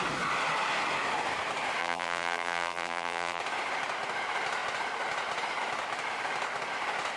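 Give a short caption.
JR West 681/683-series limited express electric trains running past at speed on rails.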